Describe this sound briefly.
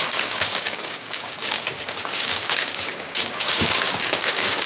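Newspaper on a puppy pen floor crinkling and rustling as rough collie puppies scramble and paw over it, in a busy run of crackles, with a few small puppy sounds mixed in.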